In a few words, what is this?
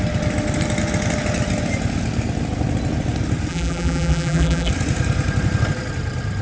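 motorcycle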